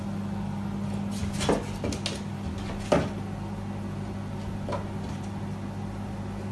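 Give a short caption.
A cat's paws tapping and knocking against a glass door panel a few times, over a steady low electrical hum.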